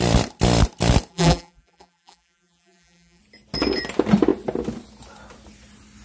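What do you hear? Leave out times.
Pneumatic air hammer fired in about eight short bursts in quick succession, each a hard rattle, vibrating a motorcycle handlebar spindle out of a seized bearing. Light clatter of metal parts being handled before and after.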